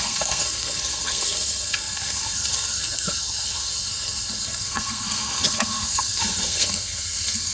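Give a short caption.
Forest ambience: a steady high-pitched insect drone, with about a dozen sharp clicks and snaps at irregular intervals.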